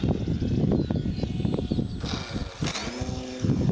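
Wind buffeting the microphone, with the whine of a ParkZone Stinson electric model airplane's motor coming in about halfway through and shifting in pitch as the plane flies by.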